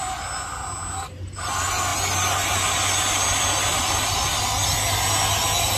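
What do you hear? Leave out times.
WPL B16 6x6 RC truck's small electric motor and gearbox whining as it drives through mud, the pitch rising and falling with the throttle.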